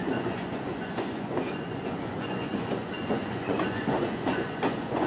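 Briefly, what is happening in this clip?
NJ Transit double-deck Multilevel coaches rolling past at close range, wheels clicking over the rail joints in a steady run of clacks.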